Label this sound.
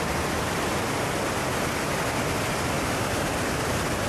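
surf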